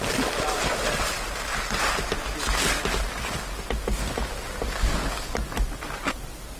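Footsteps crunching through powdery snow, faint and uneven.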